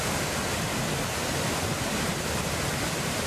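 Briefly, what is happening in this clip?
Flash floodwater, thick with mud and debris, rushing in a loud, steady noise of churning water.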